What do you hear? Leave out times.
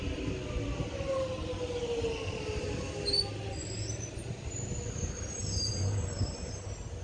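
Alstom X'Trapolis 100 electric train pulling into a platform and slowing: the motor whine falls steadily in pitch over a low rumble of wheels on rail.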